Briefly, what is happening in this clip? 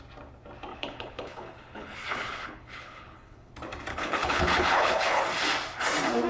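Rasping, unpitched air noise blown through a two-belled brass horn with daisies packed in its bells. It comes in irregular spurts.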